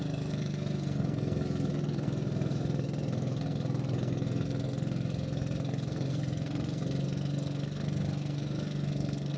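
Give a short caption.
Small outrigger fishing boat's engine running steadily under way, with the wash of water and spray from the moving hull.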